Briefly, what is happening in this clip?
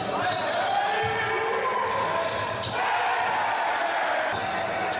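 Live basketball game sound in a gym: a ball bouncing on the floor amid players' and spectators' voices, echoing in the hall.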